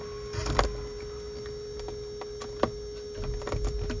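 A few light clicks and rustles of a USB-C cable being handled and tucked by hand against the windshield and headliner trim: one pair about half a second in, one near the middle, and a small cluster near the end. A steady faint hum runs underneath.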